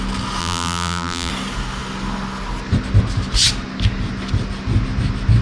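Black felt-tip marker drawing on paper, a faint scratchy rubbing. About halfway through come a few soft knocks and one short, sharp scrape as the drawing things are handled.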